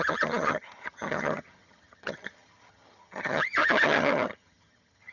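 Horse whinnying in loud calls with a quavering, warbling pitch: one at the start, a longer one about three and a half seconds in, and another beginning near the end.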